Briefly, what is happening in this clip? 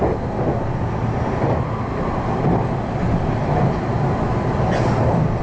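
Meitetsu electric train running along the line, heard from inside the car: a steady rumble of wheels on rail, with a faint, steady, thin whine above it.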